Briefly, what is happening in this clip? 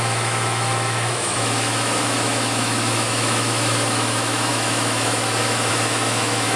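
Tatra 815 trial truck's diesel engine running at steady revs while the truck works through a muddy water trench.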